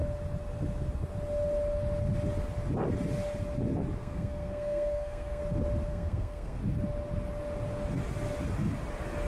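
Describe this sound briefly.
Gusting wind buffeting the microphone on an open ship's deck, with a steady high tone that holds one pitch throughout and swells and fades with the gusts.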